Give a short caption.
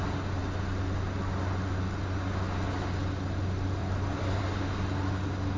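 A truck's engine and tyre noise heard from inside the cab while cruising: a steady low drone.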